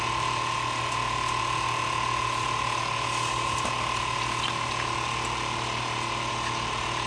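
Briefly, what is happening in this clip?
Electric fan running steadily.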